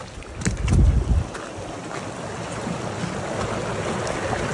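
Runoff water rushing out of a freshly unblocked farm drain outlet, a steady flow that grows louder toward the end. A few knocks and thumps about a second in.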